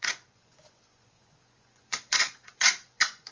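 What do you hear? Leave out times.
Several sharp clicks.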